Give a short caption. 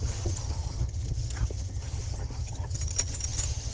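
Footsteps crunching through snow, irregular.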